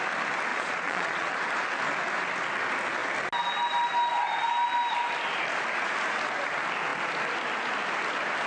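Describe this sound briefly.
Audience applauding steadily after a choir performance, a dense, even clapping that keeps up without letting off.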